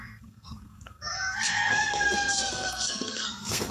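A rooster crowing once, a single long call of about two seconds that sinks slightly in pitch, followed by a short click near the end.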